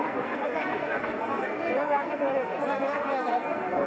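A large crowd of spectators talking at once, many voices overlapping in a steady chatter.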